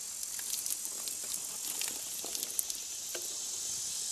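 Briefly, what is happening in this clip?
Water poured from a jug splashing faintly onto a sawn white oak board, over a steady high hiss of insects.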